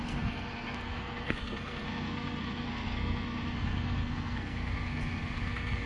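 Engine idling steadily, a constant low hum with no revving.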